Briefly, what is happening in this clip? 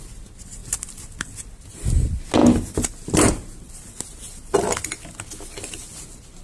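Workbench handling noises as black insulating tape is pulled from its roll and pressed over a small circuit board's light sensor: scattered rustles, clicks and knocks.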